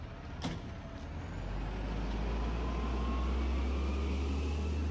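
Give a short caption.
Autocar automated side-loader garbage truck working a cart: the engine runs steadily under the hydraulic arm's wavering whine, with about eight sharp bangs spread out as the cart is shaken and emptied into the hopper.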